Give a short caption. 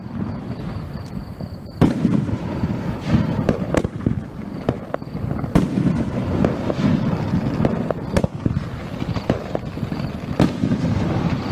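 Jelly-Fish King 9-shot fireworks cake firing.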